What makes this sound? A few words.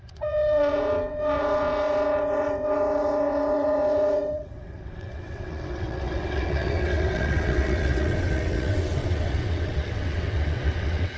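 train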